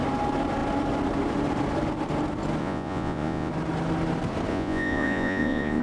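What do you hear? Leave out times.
The air-cooled turbocharged flat-six of a 1979 Porsche 930 Turbo at full track pace, heard from inside the cabin.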